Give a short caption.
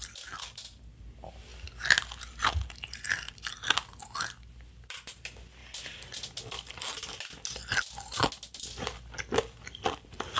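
Close-miked crunching and chewing of Nerds Rope: the tiny hard Nerds candies crackle between the teeth around a chewy gummy core, in dense, irregular crunches.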